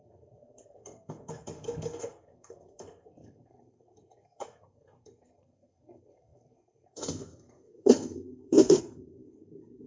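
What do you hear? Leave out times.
Kitchen clatter: a quick run of light clicks from a glass jar being handled.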